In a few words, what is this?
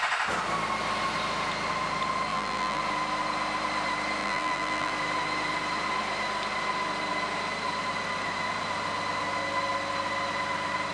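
motorcycle engine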